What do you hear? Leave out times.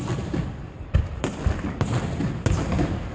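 Aerial firework display.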